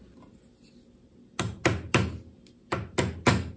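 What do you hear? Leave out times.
Hand knocking a white oak arm down onto metal dowel centers set in the stand's frame, pressing the points into the wood to mark the dowel positions.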